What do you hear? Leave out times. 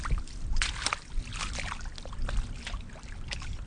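Hands and rubber boots splashing and sloshing in shallow muddy water as stranded fish are grabbed, in many short, irregular splashes, over a steady low wind rumble on the microphone.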